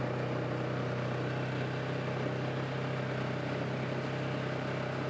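Polaris quad bike engine running at a steady pace as the bike rides along a gravel farm track, a constant drone with no change in revs.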